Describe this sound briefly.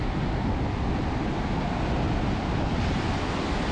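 Ocean surf breaking and washing up the sand, with wind buffeting the microphone.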